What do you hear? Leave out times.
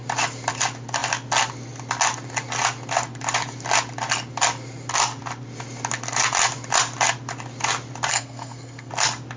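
Plastic Rubik's Cube turned rapidly by hand during a timed solve.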